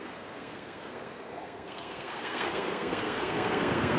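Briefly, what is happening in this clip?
Small surf breaking and washing up a sandy shore.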